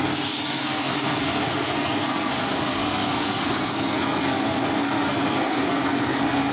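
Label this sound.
truck engine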